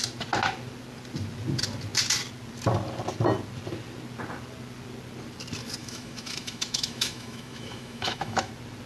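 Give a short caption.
Fruit being cut by hand with a knife: scattered crisp cuts, clicks and taps as pieces are set on a ceramic plate, over a faint steady hum.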